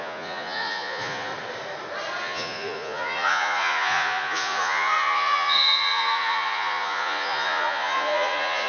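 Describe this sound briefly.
Volleyball rally in an echoing gym: sharp slaps of the ball being served and hit, over continuous chatter and calls from players and spectators.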